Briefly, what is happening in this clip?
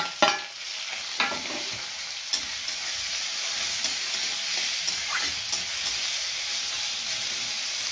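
Chopped saag greens and browned onions sizzling in hot oil in a steel kadhai, stirred with a spatula. A steady sizzle runs throughout.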